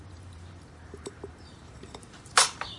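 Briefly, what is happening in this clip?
Hands handling and rubbing a whole raw chicken wet with ginger-salt juice, with soft wet squishing and small clicks over a low steady hum.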